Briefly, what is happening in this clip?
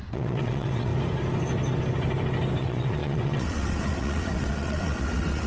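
Heavy military vehicle engine running steadily.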